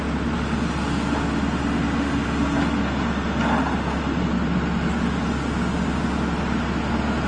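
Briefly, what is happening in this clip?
Kobelco SK200 hydraulic excavator's diesel engine running steadily as the machine works, a continuous low drone.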